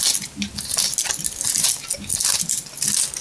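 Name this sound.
pocket knife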